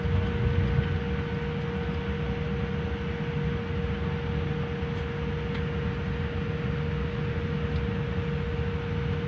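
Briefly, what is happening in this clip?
Jet airliner cabin noise while taxiing after landing: a steady low rumble with a constant whine held on one pitch.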